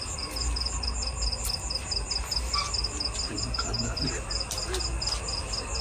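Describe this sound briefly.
Crickets chirping in a steady run of rapid, even pulses, over a low steady rumble.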